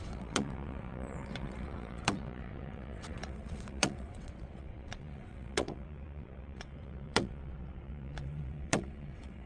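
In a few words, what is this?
paint thickness gauge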